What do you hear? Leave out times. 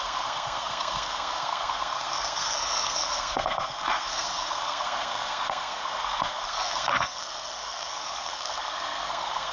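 Steady rush of a shallow river flowing over a stony bed.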